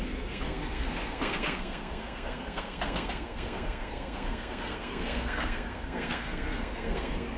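Steady low rumble with several sharp clanks as passengers walk through an airport jet bridge, footfalls and the bridge's floor plates clattering underfoot.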